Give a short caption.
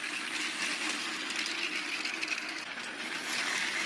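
Battery-powered Trackmaster toy train running on plastic track: a steady motor whir with the wheels and coaches clicking and rattling along.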